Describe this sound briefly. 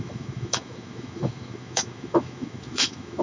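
Irregular sharp taps and knocks from a signer's hands striking each other and her body.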